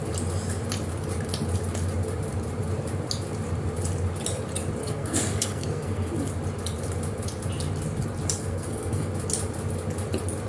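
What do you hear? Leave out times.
Several people eating roti and curry by hand: soft chewing and tearing, with scattered small clicks over a steady low hum.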